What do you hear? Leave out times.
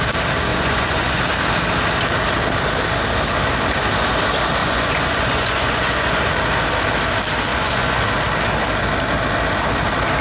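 Steady rushing outdoor background noise that cuts in abruptly after a moment of silence, with a few faint clicks and no shots or bugle.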